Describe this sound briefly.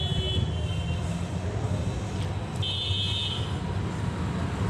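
Busy road traffic with vehicle horns honking again and again over a steady rumble.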